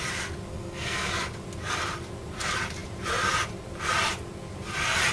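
Metal palette knife scraping and spreading thick acrylic paint across a canvas in a series of short, faint strokes, about one a second.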